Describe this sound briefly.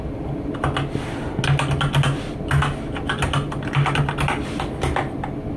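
Keys on a computer keyboard being typed to enter a sign-in PIN: a few scattered keystrokes.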